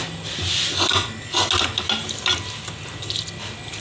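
Wooden spatula stirring and scraping chunks of mutton in masala around an aluminium kadhai, in irregular strokes about a second apart. A faint sizzle of the meat frying down in the bhuna stage sits under the strokes.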